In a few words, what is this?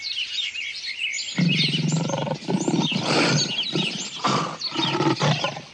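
lion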